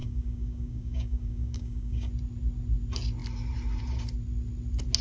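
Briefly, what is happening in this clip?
Small plastic and metal parts of an Advanced Bionics Neptune cochlear implant processor being handled and taken apart: scattered light clicks and short rustles.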